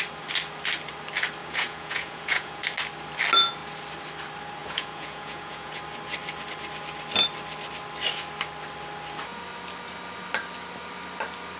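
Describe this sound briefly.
Kitchen utensils and dishes clinking and tapping.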